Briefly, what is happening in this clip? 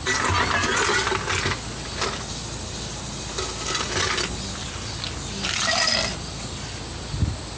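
Dishes and metal utensils clinking and rattling in several short bouts, with quiet gaps between.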